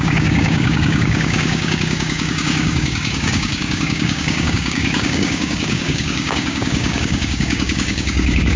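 A small engine running steadily with a fast, even pulsing beat, louder at the start, dropping about a second in and rising again near the end.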